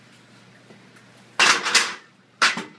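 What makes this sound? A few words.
dumbbells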